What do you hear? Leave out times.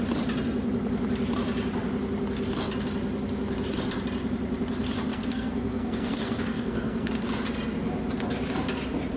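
Corrugated box making machinery running.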